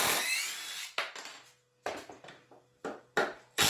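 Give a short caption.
Cordless impact driver running.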